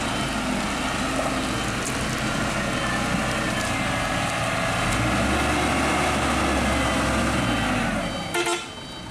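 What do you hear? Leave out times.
Mitsubishi Fuso light truck's diesel engine running hard under load as the truck is worked backward out of deep mud.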